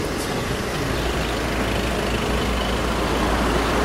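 Street noise of road traffic: a steady low rumble of vehicle engines, growing slightly louder toward the end.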